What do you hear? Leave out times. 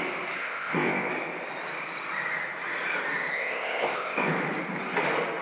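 Radio-controlled stadium truck driving on a dirt track, its motor whine rising and falling with the throttle over tyre noise.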